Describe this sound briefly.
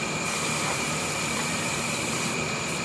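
Steady mechanical drone with an airy hiss, from paint spraying with a compressed-air spray gun onto steel oil filter canisters while a motor runs.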